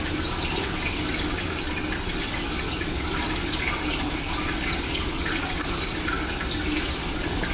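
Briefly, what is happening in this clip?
Cat licking and grooming itself after eating treats: faint, irregular wet licking clicks over a low, steady room hum.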